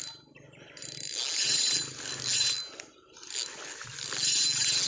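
Spinning reel whirring in three spells of about a second each while a hooked black bass is played on the line.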